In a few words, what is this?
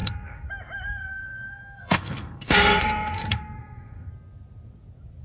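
air rifle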